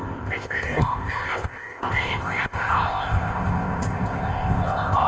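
Players and spectators calling out across an outdoor football pitch in short bursts, over a steady background haze, with a couple of sharp knocks about a half and two and a half seconds in.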